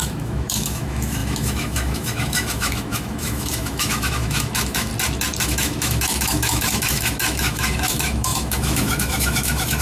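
Metal wire whisk beating eggs and milk in a plastic bowl: fast, even clicking and scraping of the wires against the bowl.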